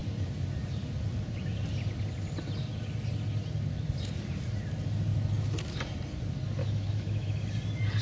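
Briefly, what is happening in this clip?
Birds chirping over a steady low rumble on an open riverbank.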